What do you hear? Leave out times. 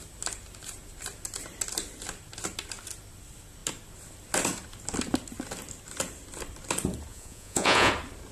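Phillips screwdriver loosening the bottom-cover screws of a Dell Latitude 7290 laptop: light, irregular clicks and small scrapes as the bit turns in each screw, which is left held in the cover.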